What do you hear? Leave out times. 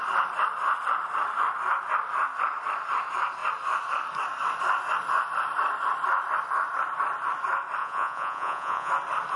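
Model train of a Trix BR 44 steam locomotive and ore hopper wagons rolling along the track, its wheels clattering rhythmically over the rails and points, louder as it passes close by.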